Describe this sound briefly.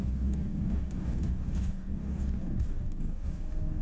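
Cabin sound of a MAZ-206 city bus under way: steady engine and road rumble with a few short rattles.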